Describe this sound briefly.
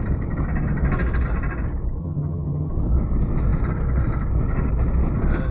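Car driving along a rough, stony dirt track, heard from inside the cabin: a steady low engine and road rumble with tyre noise from the gravel.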